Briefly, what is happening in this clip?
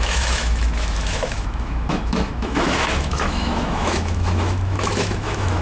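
Irregular clicks, knocks and rattles of computer parts and cables being handled, over a steady low hum.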